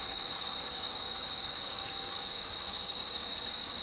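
Steady, high-pitched insect drone from the roadside scrub, unbroken throughout, with a vehicle engine idling faintly beneath it.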